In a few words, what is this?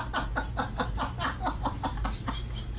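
laughter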